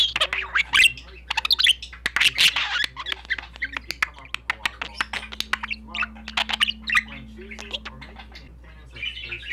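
Budgerigar chattering: quick chirps, clicks and short squawks, busiest in the first three seconds and again near the end, thinner in the middle.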